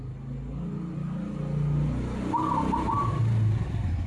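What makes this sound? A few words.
dove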